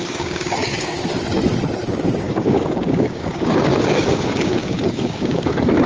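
Wind buffeting the microphone in gusts, getting louder about three and a half seconds in and again near the end, over small waves washing onto a sandy beach.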